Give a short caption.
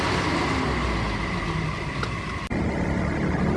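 Jet airliner engines running steadily, a loud low hum under a wide rush of noise.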